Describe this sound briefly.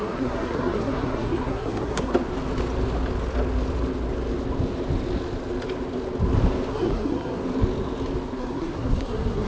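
Traffic and road noise heard from a moving bicycle, with a steady hum and low rumble.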